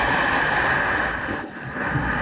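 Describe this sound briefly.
Scuba diver's breathing through a regulator, heard underwater.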